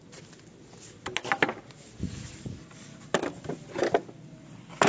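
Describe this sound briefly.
Irregular sharp knocks and clatters, about a dozen.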